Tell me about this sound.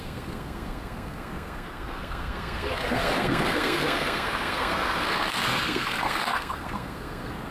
Soundscapes > Nature
Calm Sea Waves1 - Close - Japan - Binaural
Recorded waves on a beach in a small quiet town in Japan. Recorded with: Zoom H5 Soundman OKM2 Classic